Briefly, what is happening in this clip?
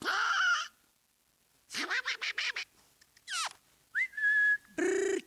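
A person whistling short, high, steady notes and making quick clicking and smacking noises between them, calling a puppy's attention.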